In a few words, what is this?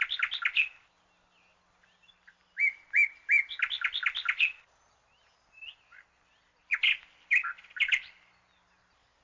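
songbird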